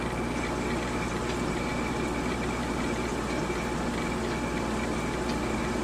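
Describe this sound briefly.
Steady rush of water circulating in a large aquarium, from its filter or pump running, with a faint high whine alongside.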